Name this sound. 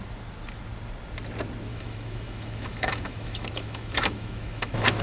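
keys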